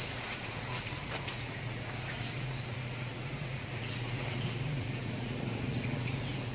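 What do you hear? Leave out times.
A chorus of insects, crickets or cicadas, droning steadily at a high pitch.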